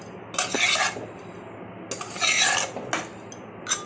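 Metal spatula scraping dry-roasted gram flour (besan) out of a kadhai into a glass bowl, in about four separate rasping strokes.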